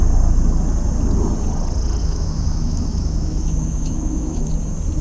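Wind rumbling on the microphone, with a steady high chirring of insects.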